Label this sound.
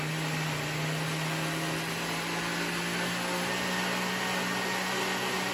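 blender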